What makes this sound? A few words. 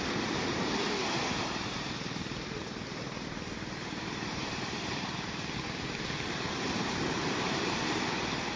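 surf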